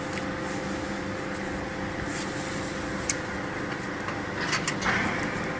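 Vertical baler humming steadily while its chamber door is unlatched, with a few light clicks from the latch and a rougher scraping noise about five seconds in as the door swings open.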